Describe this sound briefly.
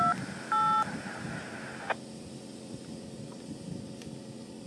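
Steady hum of idling diesel locomotives.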